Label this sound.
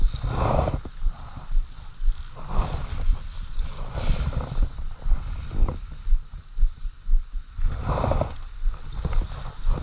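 wind noise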